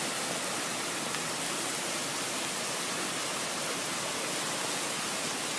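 Flash-flood water rushing along a creek channel: a steady, even rush with no breaks.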